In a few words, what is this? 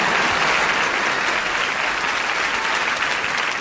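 audience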